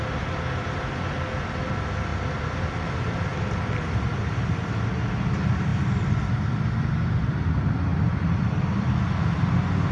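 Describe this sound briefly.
Low, steady rumble of a vehicle engine and road traffic, growing gradually louder.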